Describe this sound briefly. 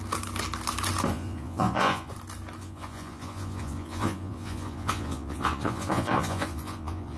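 Black plastic courier mailer bag crinkling and rustling as it is handled, cut open with scissors and torn apart, in irregular crackles with a few sharper snaps, over a steady low hum.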